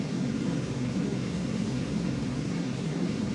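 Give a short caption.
Chevrolet 327 small-block V8 running steadily on its first run in over 30 years, after being pre-oiled and fitted with a new HEI distributor.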